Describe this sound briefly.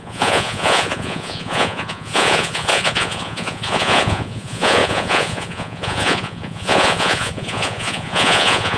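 Clear plastic bag crinkling and rustling in repeated irregular bursts as packets are pulled out of it and handled.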